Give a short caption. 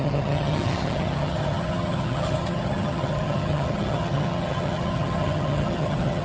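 John Deere 7530 tractor's six-cylinder diesel running steadily under load while plowing snow, heard from inside the cab.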